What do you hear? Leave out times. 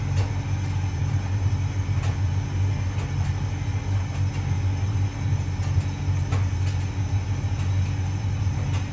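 Hotpoint 9327 vented tumble dryer running a low-heat drying cycle: a steady motor hum and drum rumble, with scattered light ticks.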